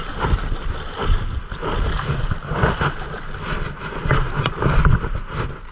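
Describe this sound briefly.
Spinning reel being worked against a hooked salmon, with wind buffeting the microphone.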